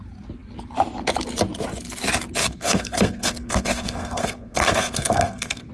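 Metal spoon scooping through blender-crushed ice in a plastic container: a dense run of crunchy scraping and clicking that starts about half a second in, with a short break about two-thirds of the way through.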